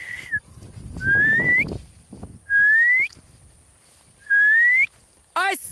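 Four short whistle blasts, each rising in pitch and lasting about half a second, given as signals to a bird dog in training. Near the end comes one brief, wavering burst.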